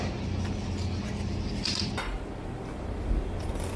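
Light clicks of tableware on a restaurant table over a steady low hum of room noise, with a sharp double click about two seconds in and a smaller one near the end.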